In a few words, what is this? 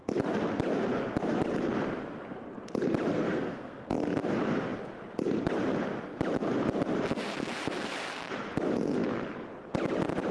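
fireworks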